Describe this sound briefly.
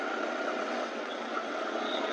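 Yamaha R15M motorcycle's single-cylinder engine running steadily while riding, mixed with road and wind noise and picked up through the rider's wireless mic with the low end cut off.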